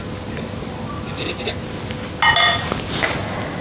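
A paintbrush set down on a watercolour palette: one short clink about two and a half seconds in, otherwise near silence.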